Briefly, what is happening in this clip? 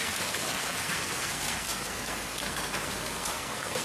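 Steady hiss of light rain falling.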